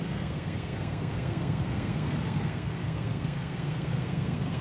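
A steady low rumble without change or break, with no voices.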